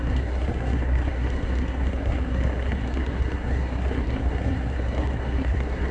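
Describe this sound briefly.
The engine of an AECT 3500 compressed earth block machine runs steadily, driving its hydraulics while the directional valve pushes the press cylinder up to raise the plate.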